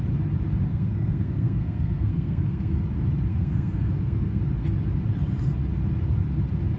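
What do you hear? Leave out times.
Airliner cabin noise in flight: the jet engines and rushing air make a steady, loud low rumble.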